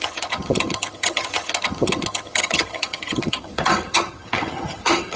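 Screwdriver turning a screw into the graphics card's sheet-metal bracket in a PC case: a run of small rapid clicks and scrapes, with two sharper clicks about three and a half and five seconds in.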